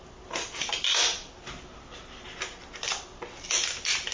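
Small cardboard product box being handled and opened by hand: a series of short scrapes and taps, the loudest about a second in and a few more near the end.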